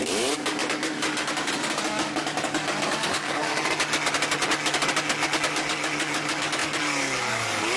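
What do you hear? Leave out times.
Car engine held on a two-step launch limiter, revs pinned with a rapid run of sharp pops and crackles.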